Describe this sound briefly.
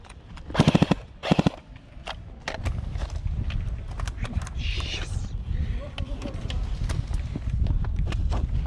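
Airsoft gun firing in rapid automatic bursts.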